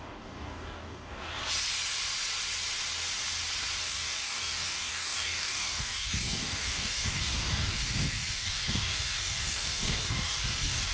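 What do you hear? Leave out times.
Oxy-fuel cutting torch cutting steel plate.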